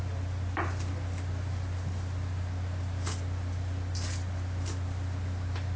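Steady low hum with a few faint, sharp clicks, the loudest about half a second in, and a short high crinkle near the middle.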